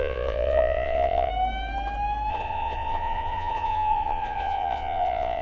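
Fire engine siren wailing in one slow sweep, rising in pitch for about four seconds and then falling, over a low steady rumble.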